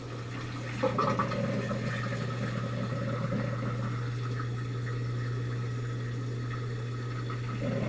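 Maytag dishwasher draining after its main wash: a steady motor hum, joined about a second in by a sudden louder rush of water being pumped out, which then runs on steadily.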